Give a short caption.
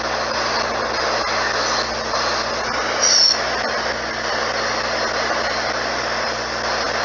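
Ghost box (spirit box) radio sweeping through stations.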